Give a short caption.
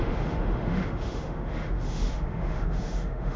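A man panting: quick, regular breaths in and out, over a low steady hum.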